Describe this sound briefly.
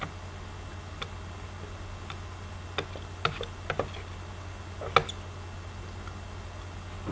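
Scattered light plastic clicks and taps as a toy roller stamper is rolled across an ink pad to ink it.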